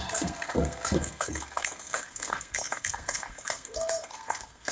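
Crowd applauding with a few shouts and whoops, thinning out near the end.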